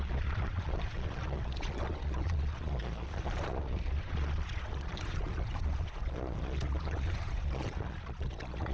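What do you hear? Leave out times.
Wind buffeting the microphone of a camera mounted on a canoe, with water splashing irregularly against the canoe's side from the waves and paddle strokes.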